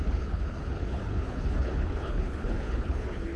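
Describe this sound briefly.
City street with a Melbourne tram running past.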